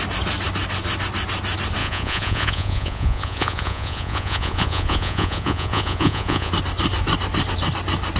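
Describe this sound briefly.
Sandpaper rubbed by hand along the edge of a vinyl patch on a PVC vinyl shed roof, sanding off stray PVC primer.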